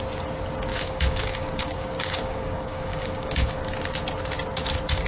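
A handful of light, sharp clicks and taps, about six spread unevenly over several seconds, over a faint steady electrical hum.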